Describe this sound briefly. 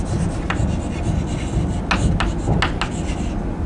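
Chalk writing on a blackboard: faint, irregular taps and short scratches of the chalk strokes, over a low steady room hum.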